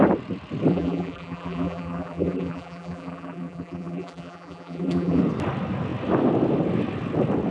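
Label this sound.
wind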